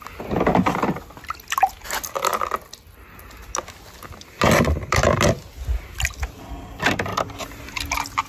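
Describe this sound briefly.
Water splashing and dripping as small toy cars are dipped into a plastic tub of water and lifted out, with scattered knocks and rattles of the toys being handled.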